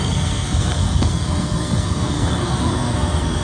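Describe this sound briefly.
LG dishwasher running a quick wash cycle: the wash pump runs steadily and water swishes inside the tub, over a fluctuating low rumble.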